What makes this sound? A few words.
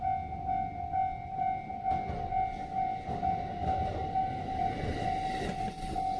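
railroad crossing bell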